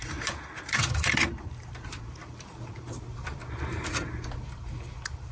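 Clicks and light rattling of a wire connector being worked off a furnace gas valve's terminals: a cluster of sharp clicks about half a second in, then scattered light ticks, over a steady low hum.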